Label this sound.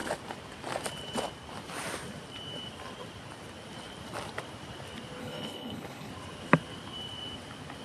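footsteps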